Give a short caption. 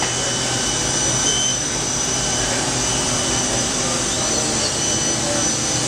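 Star SV-32JII Swiss-type CNC lathe running a machining cycle, a steady mechanical noise with coolant spraying over the cutting zone and a couple of steady high whines.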